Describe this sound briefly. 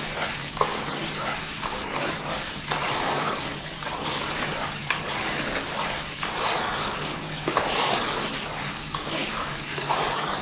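Hands kneading and squeezing red dirt mixed with water in a basin: wet, gritty squelching and squishing in quick irregular strokes as the soil turns into runny mud.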